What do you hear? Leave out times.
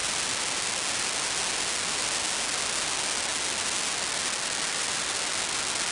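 Steady hiss of FM receiver static from an RTL-SDR dongle's demodulated audio, tuned around 98.5 MHz in the FM broadcast band. No station's audio comes through, only noise.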